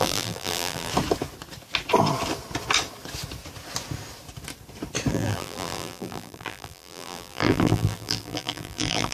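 Irregular light clicks, taps and rustles from hands working the parts of a solar vent being fitted into a boat's hatch lid, busiest in the last few seconds.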